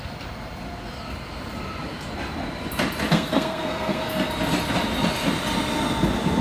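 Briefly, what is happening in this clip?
New York City subway train running in along the platform.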